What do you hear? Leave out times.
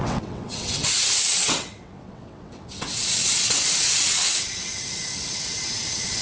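Compressed air hissing into a side-by-side tire as it is aired up.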